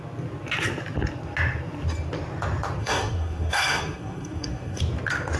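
Hen's eggs being cracked with a table knife over a ceramic bowl: a few light taps and clicks of the blade on the shell as it is opened, one of them with a short ring about three and a half seconds in.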